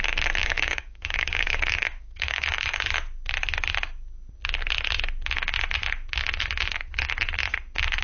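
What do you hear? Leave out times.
Typing on a Weikav Lucky65 mechanical keyboard with a PC plate, full foam and PBT keycaps, fitted in turn with Gateron Beer, Gateron Mini i and Duhuk Bitter Tea V2 tactile switches.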